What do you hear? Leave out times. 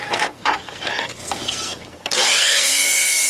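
A few knocks and scrapes of the 6x6 post being slid against the fence.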